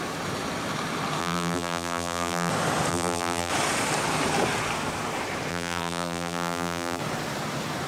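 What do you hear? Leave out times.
Pickup truck carrying a camper driving past on a wet gravel road.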